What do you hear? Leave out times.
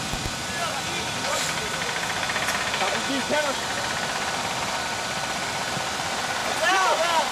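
Open-field soccer match sound.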